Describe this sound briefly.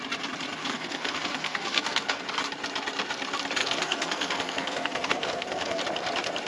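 4-inch scale Foster steam traction engine chuffing as it drives, working on about 60 psi of steam, with rapid exhaust beats loud and close.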